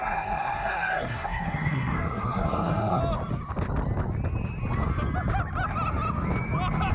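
Roller coaster riders screaming and shrieking with long held and swooping cries as the train runs at speed, over the low rumble of the coaster train and wind on the microphone.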